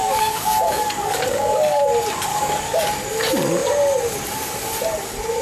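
Several zebra doves (perkutut) cooing. Soft, arching coo notes come every second or two, some overlapping at different pitches.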